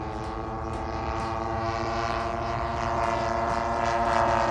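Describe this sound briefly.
Twin-engine piston propeller plane droning as it flies past overhead.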